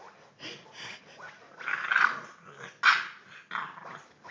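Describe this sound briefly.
Three-month-old English bulldog puppy growling in play, a run of short, irregular growls and grunts.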